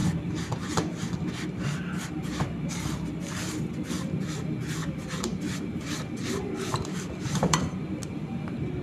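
Spatula stirring and scraping a dry, crumbly mix of roasted semolina, gram flour and milk powder around a metal pan: faint repeated scraping strokes, with one sharper knock near the end.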